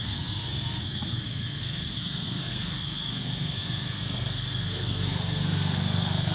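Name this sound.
insects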